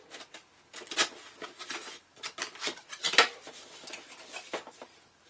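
Cardboard box being opened by hand, its top flaps and contents handled, with irregular rustles and scrapes. The loudest come about a second in and again a little past three seconds.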